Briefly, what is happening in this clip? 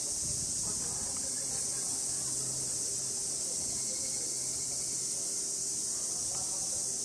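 Cicadas buzzing in a dense, steady, high-pitched chorus.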